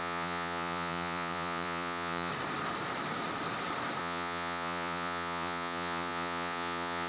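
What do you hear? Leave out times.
Alliance multi-head industrial embroidery machine running.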